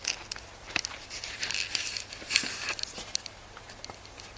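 Irregular crackling and rustling noise, busy for about three seconds and then dying down to a faint hiss.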